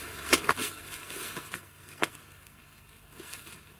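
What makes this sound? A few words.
handling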